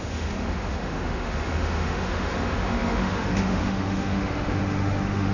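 Steady outdoor street ambience of passing traffic, with a faint click about three and a half seconds in.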